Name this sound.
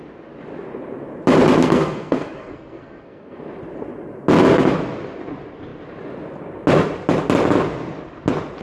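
fireworks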